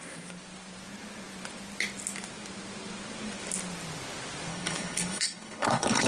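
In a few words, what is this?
lighter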